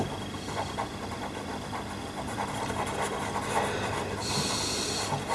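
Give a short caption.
Pastel pencil scratching faintly across textured pastel paper in short shading strokes.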